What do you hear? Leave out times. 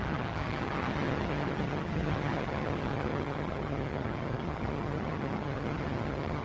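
Sea surf washing onto the beach in a steady rush.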